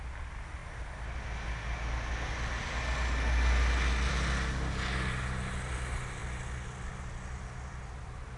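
A car passing on the nearby road: its tyre and engine noise rises to a peak about three and a half seconds in, then drops in pitch and fades. Wind rumbles on the microphone throughout.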